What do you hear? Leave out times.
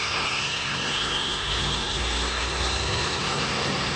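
Featherweight combat robot's weapon spinning up.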